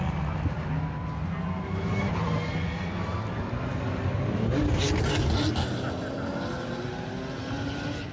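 Race car engines at speed, several rising and falling engine notes overlapping, with one car passing close and loud about four and a half seconds in.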